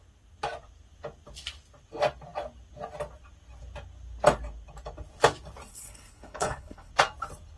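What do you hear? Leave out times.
Irregular clicks and light knocks, a dozen or more, from hands working the work-light stand's upright pole and its fittings.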